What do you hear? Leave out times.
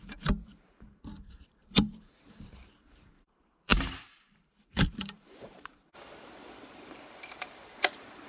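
A .300 Rook Martini-type falling-block rook rifle by W. Wallas of Wigton firing several sharp shots spread through the clip, each with a short ringing tail. Quieter metallic clicks and knocks come between the shots as the falling-block action is worked to reload.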